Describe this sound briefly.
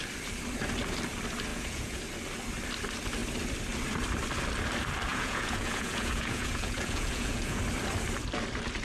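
A mountain bike rolling fast down dirt singletrack: dense noise from wind on the camera microphone and tyres on dirt and rock.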